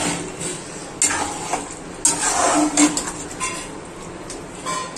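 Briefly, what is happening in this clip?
Spoon stirring a thick chana dal and chicken curry in a stainless steel kadai, scraping through the masala. Three sharp clinks of the spoon on the pan.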